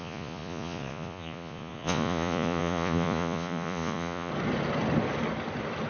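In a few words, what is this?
tractor engine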